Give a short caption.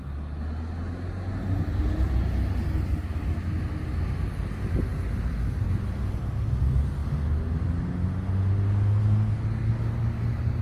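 A large motor vehicle passing close.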